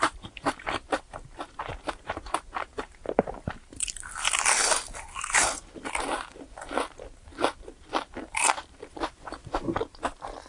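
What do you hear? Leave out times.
Chewing and crunching of deep-fried, breadcrumb-coated cheese balls and a sugar-coated glutinous-rice twisted doughnut.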